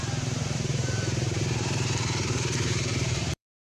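An engine running steadily, growing louder over the first two seconds. The sound cuts off abruptly about half a second before the end.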